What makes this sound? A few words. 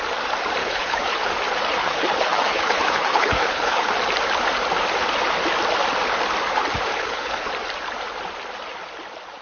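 running water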